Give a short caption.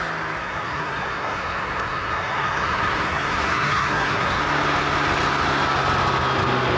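Snowmobile engine running as a sled comes in across the ice.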